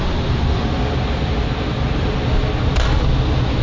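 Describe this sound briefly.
Loud, steady rush of air through an HVAC return-air filter grille, noisy enough to measure with a sound meter; the owner blames the noise on the filter being sucked up into the ducting.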